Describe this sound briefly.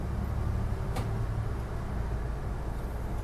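Transperth city bus 3306 heard from the front seat inside the cabin: engine and road noise make a steady low drone.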